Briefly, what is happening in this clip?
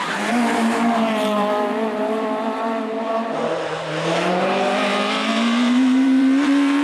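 Renault Clio RS race car's four-cylinder engine at high revs, pulling hard up through the gears: the pitch climbs steadily and drops back at each shift, about half a dozen times.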